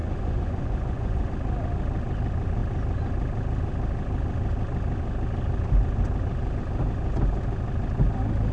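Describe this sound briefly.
A vehicle engine idling steadily, a low even rumble.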